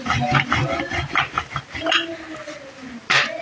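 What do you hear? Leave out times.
Wooden rolling pin rolling out chapati dough on a wooden board.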